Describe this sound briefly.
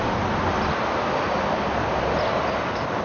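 Steady rush of street traffic.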